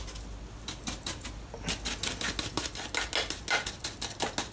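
A small brush scrubbed quickly over the screw threads of a Myford lathe's spindle nose and a cast-iron chuck backplate to clean them: a fast run of dry scratchy ticks, busier and louder from about one and a half seconds in.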